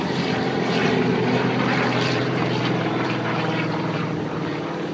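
Aerobatic propeller plane's piston engine running overhead with a steady note as it dives trailing smoke, fading slightly near the end.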